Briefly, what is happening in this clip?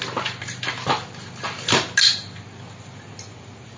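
Small metal parts and tools clinking and tapping as they are handled, in about a dozen short, irregular knocks.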